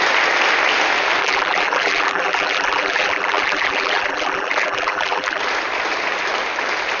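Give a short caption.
Applause from a seated chamber of people.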